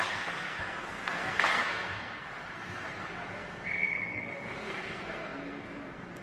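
Ice hockey game sound in a rink: steady noise with sharp stick-and-puck knocks near the start and about a second in. About three and a half seconds in, a referee's whistle blows one steady note for about a second.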